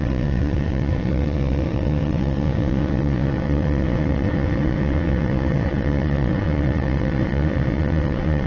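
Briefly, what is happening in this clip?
Boeing 737 MAX 8's CFM LEAP-1B engines and rushing air heard from inside the cabin during the climb after takeoff. It is a loud, steady drone with a low rumble and several steady hum tones running through it.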